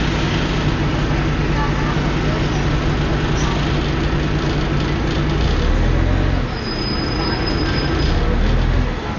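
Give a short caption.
Cummins LT10-245 diesel engine of a 1993 Leyland Olympian double-decker bus running as the bus drives, heard from inside the passenger saloon.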